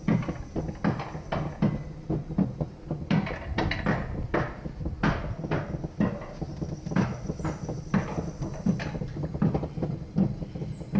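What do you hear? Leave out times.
Rail-guided bobsled-ride cart rolling along its track.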